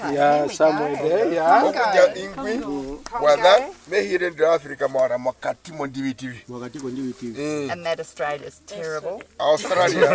Kunene, Namibia - Himba chief long interwiew
I was in Namibia, the Kunene Region, camping with a group of 9 people from different countries. Here you can listen to our official meeting with the chief of an Himba Village, close to the Opuwo city. Our Himba guide translates for us chief's questions and gives him back our answers and our questions. The Himba chief was very curious to know how could 10 people from different places meet to be there all together. He was also curious about our countries, how far they were (in walking days!). He could not imagine people non having any children, or man having just one wife... His second wife joined us and you will hear us greeting her saying "Moro!" which means hallo in Himba.
You can hear our guide explaining in details how the chief id dressed, the special giraffe-leather shoes he has, etc. Then he shows us the way the woman are dressed and coloured with the special mix of Ocra anf animal fat, which is typical of the Himba women.